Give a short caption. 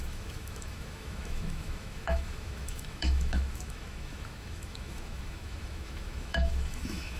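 Close-miked eating sounds: wet squishing of rice and sauce and chewing, broken by about six sharp clicks.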